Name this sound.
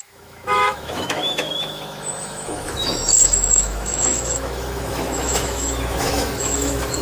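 engine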